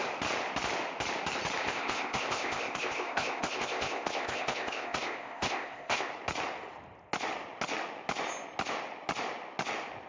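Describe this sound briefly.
Rapid 9mm pistol fire from a Glock 19 and a Glock 26 shot together, one in each hand.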